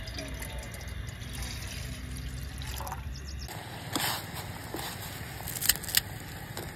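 Water pouring and trickling into a stainless steel pot. About three and a half seconds in, this gives way to dry instant noodle blocks being snapped by hand over the pot, with a few sharp crackles.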